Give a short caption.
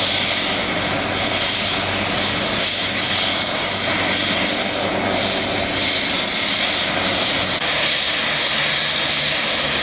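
MH-139 Grey Wolf helicopter running on the ground as it taxis, its turboshaft engines and main and tail rotors making a steady noise.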